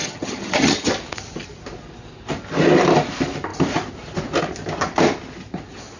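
A cardboard shipping box being cut open and unpacked by hand: a blade working through the packing tape and the flaps being pulled open. Irregular scraping and rustling, with a few sharp knocks, the loudest about two-thirds of the way through.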